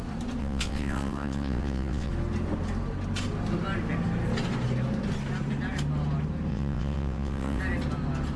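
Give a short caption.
Inside a moving city bus: the diesel engine's drone rises and falls in pitch as the bus speeds up and eases off, with frequent rattles and clicks from the cabin fittings.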